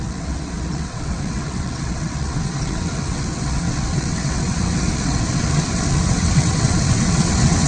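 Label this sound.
freight train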